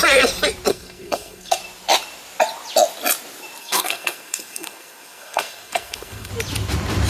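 A man's throat giving a dozen or so short, sharp vocal jerks at uneven gaps, like coughs or hiccups.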